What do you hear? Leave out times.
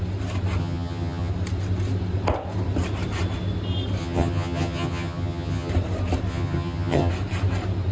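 Large knife slicing skin-on Indian salmon into steaks on a wooden chopping block.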